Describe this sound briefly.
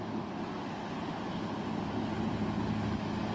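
Batam Fast high-speed catamaran ferry Asianfast 1 passing at speed, a steady low engine drone under the rush of its wake and waves breaking on the rocks, with wind.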